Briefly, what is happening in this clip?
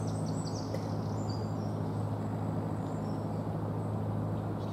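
Steady outdoor background hiss over a constant low hum.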